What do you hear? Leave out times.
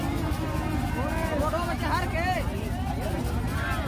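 Several people talking and calling out over a steady low rumble.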